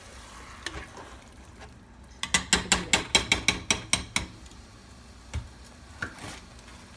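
A metal spoon stirring thick vegetable stew in a nonstick pot, with a quick run of about a dozen clicks of the spoon against the pot, about six a second, starting near the middle.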